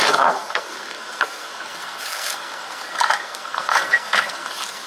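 RV awning fabric and roller tube being handled: a rustling clatter at first, then scattered light metallic clicks and rattles from the spring-loaded roller's end fittings.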